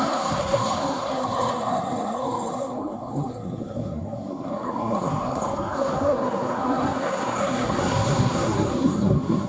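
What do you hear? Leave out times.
Radio-control model jet's miniature turbine engine running as the plane taxis.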